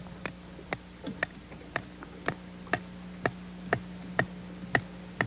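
Regular ticking, about two sharp ticks a second, over a steady low hum.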